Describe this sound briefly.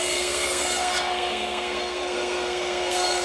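Table saw running steadily with its blade cutting a groove for the drawer bottom along a pre-finished plywood drawer side.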